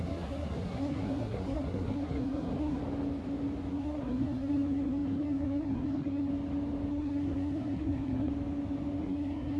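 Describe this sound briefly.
Caterpillar 320DL excavator's C6.4 diesel engine idling steadily, a constant low hum over a rumble.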